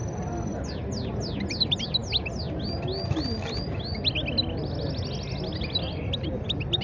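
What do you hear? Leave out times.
Caged European goldfinch singing: quick high twittering chirps.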